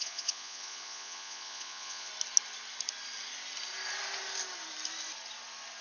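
Light clicks and taps of plastic parts being handled as a battery tray is fitted back onto a quadcopter's plastic body, with a sharper click a little over two seconds in.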